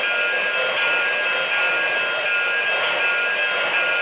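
O-gauge model trains running on three-rail track: a steady electric-motor and gear whine with the rumble of wheels on the rails.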